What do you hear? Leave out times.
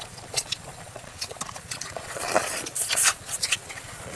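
Several people slurping and chewing rice noodles (num banh chok), with small clicks of chopsticks and spoons on bowls.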